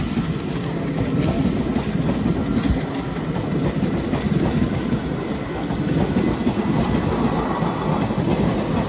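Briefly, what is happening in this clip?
Passenger coaches of an Indian Railways express rolling past at speed: a steady rumble of wheels on rail with a continuous clickety-clack as the bogies cross the rail joints.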